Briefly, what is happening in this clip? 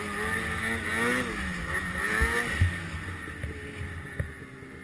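Ski-Doo Summit XP 800 snowmobile's two-stroke engine running under throttle while riding through snow, its pitch rising and falling again and again as it revs up and backs off.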